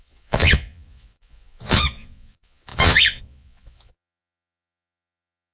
Sound effects > Human sounds and actions
FX Footsteps Giant Clown 01
Here comes the giant clown!
clown, foley, footsteps, shoes, squeak